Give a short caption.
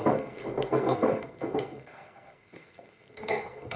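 A waiter's corkscrew being worked into the cork of a wine bottle: metal clicking and scraping against the glass neck as the screw turns in.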